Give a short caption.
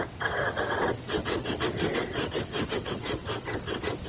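Pencil scratching faintly on paper as a drawing is made: a few separate strokes.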